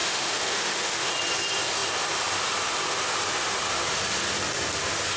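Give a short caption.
Hand-held hair dryer blowing hot air steadily at close range onto a plastic water bottle.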